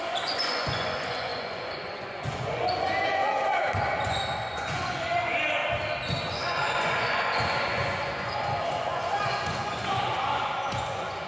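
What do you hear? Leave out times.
Volleyball rally in a large echoing gym: players shouting and calling to one another while the ball is struck by hand several times with sharp thumps.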